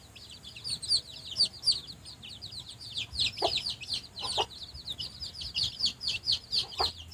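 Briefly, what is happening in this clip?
A brood of young chicks peeping constantly in a dense stream of high, rapid cheeps, with a mother hen's short low clucks now and then.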